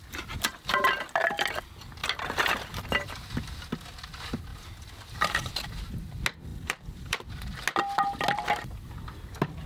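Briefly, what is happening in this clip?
Kindling being split with a large knife: repeated sharp knocks and cracks as the blade strikes and splits thin sticks of softwood, at an uneven pace, with small clatters of wood pieces.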